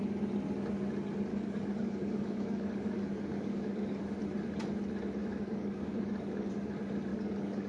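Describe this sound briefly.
Electric dough-sheeting machine's motor running with a steady, even hum, a constant low tone throughout.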